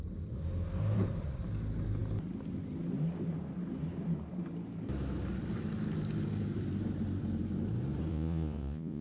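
Yamaha WaveRunner personal watercraft engine running steadily on the water, its pitch drifting up and down a little with the throttle.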